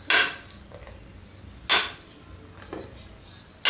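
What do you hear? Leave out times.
Kitchen knife slicing peeled ripe bananas into chunks on a plate.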